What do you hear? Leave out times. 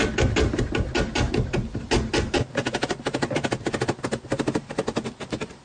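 Kitchen knife slicing lemongrass on a plastic cutting board.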